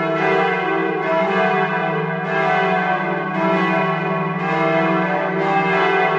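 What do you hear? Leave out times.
Large bronze church bells of Bremen Cathedral swinging and ringing together in a full peal.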